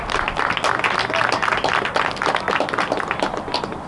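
A small crowd of spectators clapping, starting abruptly and dying away near the end.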